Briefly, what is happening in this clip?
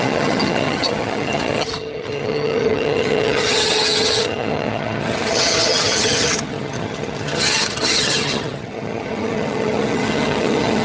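Workbench handling of a metal electrical enclosure: gloved hands rubbing and scraping on the box and tools, with three short hissing scrapes, over a faint steady hum.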